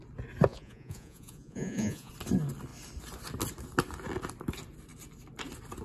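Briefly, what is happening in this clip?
Paper rustling and crinkling as a folded paper letter and map are pulled from a book's envelope pocket and unfolded, with scattered light clicks and rustles throughout.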